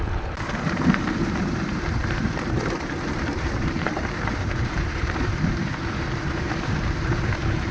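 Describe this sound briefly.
Rolling mountain-bike tyres on a gravel track and asphalt road, with wind buffeting the camera's microphone.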